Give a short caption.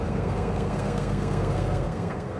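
Semi truck's diesel engine drone and road noise heard from inside the cab, steady throughout.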